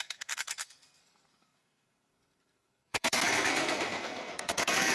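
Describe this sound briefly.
Gunfire.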